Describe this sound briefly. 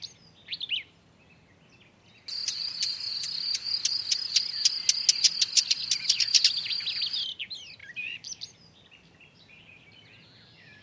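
Bird calls and twittering.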